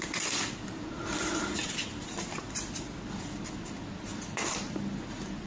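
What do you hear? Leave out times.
Scissors snipping through a folded sheet of coloured paper.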